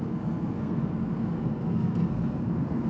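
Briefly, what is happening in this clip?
Steady road and tyre noise heard inside the cabin of a 2014 Toyota Prius V cruising at about 32 mph. It is a low, even noise that eases off slightly over the stretch. The hybrid is running on its battery with the petrol engine off.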